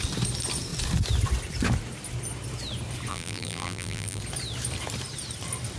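Pony's hooves thudding on bare dirt, with a cluster of dull thuds between about one and two seconds in, then only faint footfalls. A faint, short, high, falling chirp repeats about every second through the second half.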